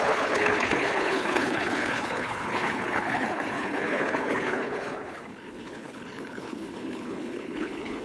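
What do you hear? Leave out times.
Hornby Dublo 00 gauge model trains running on the layout's track, a steady mechanical rattle and hum that rises and falls in pitch.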